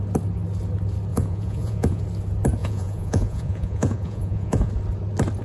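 Steady low hum of an electrical substation, with a sharp tap or knock coming evenly about every two-thirds of a second.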